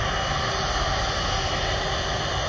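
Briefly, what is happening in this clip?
The Rolls-Royce Trent 772B turbofans of an Airbus A330-243 running at taxi power: a steady jet whine of several high tones over a rushing noise.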